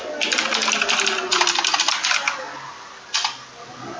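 Computer keyboard typing: two quick runs of keystrokes over the first two and a half seconds, then a single keystroke a little past three seconds.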